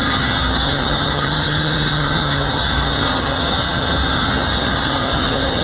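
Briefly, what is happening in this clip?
Power saw cutting through a car's metal body during a vehicle extrication.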